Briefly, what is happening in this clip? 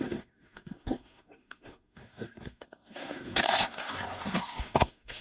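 A cardboard box being cut and opened by hand: scissors and fingers working through packing tape, cardboard scraping and rustling.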